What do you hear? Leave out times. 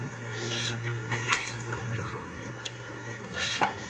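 Someone eating rice by hand from a steel plate: chewing and mouth smacks, and fingers mixing and scraping rice on the plate, with a few louder short smacks. A low steady hum runs underneath.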